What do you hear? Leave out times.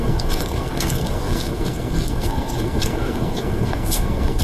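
Close-miked chewing.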